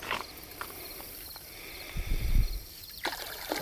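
Crickets chirring steadily in a pulsing summer chorus. Over them come a few light clicks and a low dull thump a little over two seconds in.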